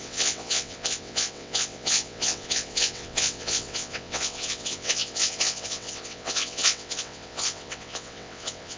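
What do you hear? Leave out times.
A small handheld dabber dabbing acrylic paint onto a paper art-journal page.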